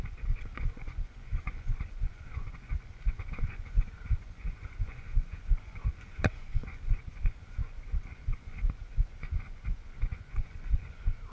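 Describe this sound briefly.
Mountain bike ridden over rough forest singletrack, heard from a camera on the bike or rider.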